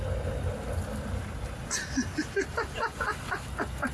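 Pickup truck engine running low and steady as the truck creeps forward on carbon fibre wheels. From about two seconds in, people laugh hard in quick, repeated bursts.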